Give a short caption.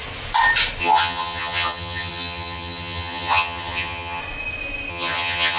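Water poured from a small bowl into a metal pot, splashing onto the water already in it, in several separate pours.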